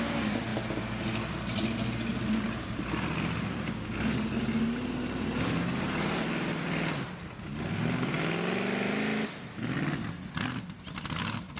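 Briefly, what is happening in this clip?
Off-road vehicle engines, a Jeep Wrangler's and a lifted mud truck's, running and revving over rough ground. The pitch climbs and drops several times.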